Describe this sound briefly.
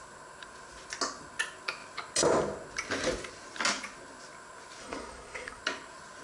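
Clicks and knocks from a two-slot pop-up toaster being handled.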